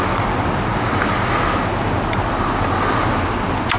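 Low, steady background noise with a few faint ticks and one sharp click just before the end.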